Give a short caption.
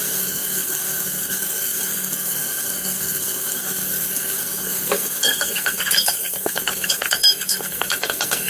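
Diced onion and garlic sizzling in olive oil in a stainless steel stockpot.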